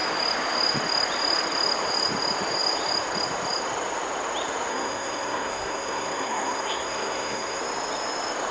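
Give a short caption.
Insects chirping.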